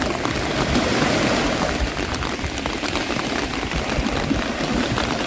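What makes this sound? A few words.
water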